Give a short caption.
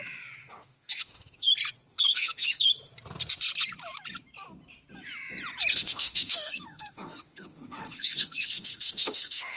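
A group of budgerigars chattering.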